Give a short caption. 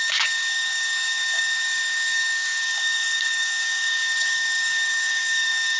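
Small axial fan in a metal housing running with a steady whir.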